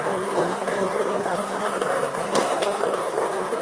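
Lottery draw machine running, its numbered balls clattering steadily in the mixing chamber, with two light clicks about two and a half seconds in.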